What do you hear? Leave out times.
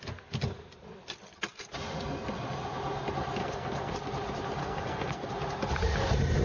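A 1968 Chevrolet Corvette's V8 being started: a few clicks.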